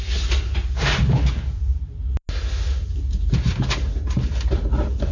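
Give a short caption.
Parts of a cordless impact wrench being handled during a teardown: knocks and clicks of the metal gear housing and the plastic housing and wiring.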